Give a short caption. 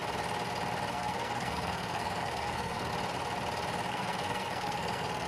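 Film projector running: a steady mechanical whirr and fine rapid clatter of the motor and film transport, unchanging throughout.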